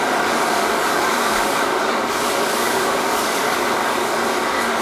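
A loud, steady rushing noise with no rhythm and no change in level.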